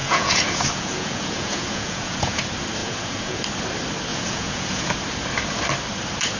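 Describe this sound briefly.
Small handling sounds of stationery on a desk: a pen set down on a notebook and a sticker sheet handled and pressed onto a paper page, heard as a scatter of short clicks and taps.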